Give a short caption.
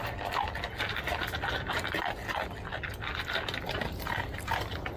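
A dog crunching dry kibble from a tray, with quick, irregular bites and chews.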